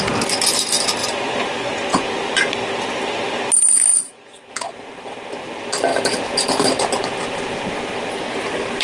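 Half-dollar coins clinking against each other and a small glass jar in several short bursts, then the jar's metal screw lid being handled, with one sharp click near the end.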